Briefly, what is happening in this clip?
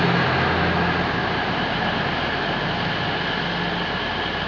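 East Midlands Trains diesel train pulling away from the platform.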